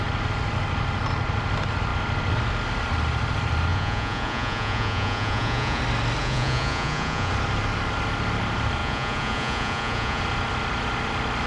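An engine running steadily at low revs, its pitch rising a little about six and a half seconds in and dropping back about two seconds later.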